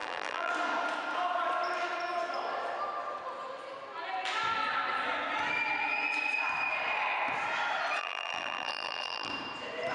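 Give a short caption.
Basketball bouncing on a wooden gym floor during play, with players' and spectators' voices calling out, echoing in a large sports hall.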